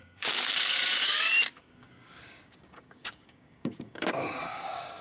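Cordless power tool spinning a socket on a long extension for about a second, its pitch rising slightly as it backs out the clutch slave cylinder's mounting bolt. A sharp click follows, then a louder clack near the end that fades.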